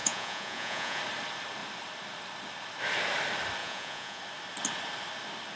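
Two sharp computer mouse clicks, one just after the start and one near the end, with a breathy sigh into the microphone a little after three seconds in, over steady microphone hiss.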